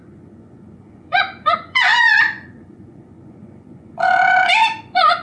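Mealy Amazon parrot squawking in a loud series of five calls: two short squawks, a longer call with wavering pitch about two seconds in, a long, fairly level honking call about four seconds in, and a last short squawk.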